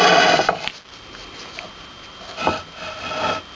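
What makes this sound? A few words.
rubbing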